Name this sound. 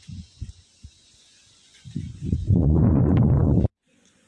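rumble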